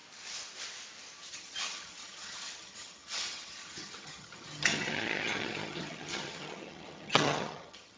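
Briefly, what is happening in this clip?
Wood-grain sliding closet door slid open by hand.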